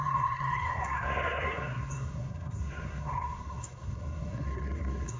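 Wolves howling in chorus: several long, overlapping drawn-out notes that fade out about one and a half seconds in. Fainter calls follow, and the chorus rises again right at the end.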